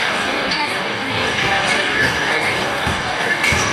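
Basketball dribbled on a hardwood gym floor, with a few bounces in the second half, over the chatter of spectators.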